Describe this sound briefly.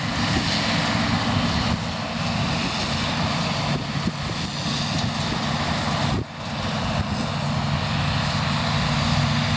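New Holland CX8040 combine harvester cutting wheat, its engine and threshing machinery running as a loud, steady drone, with a New Holland TM tractor running alongside.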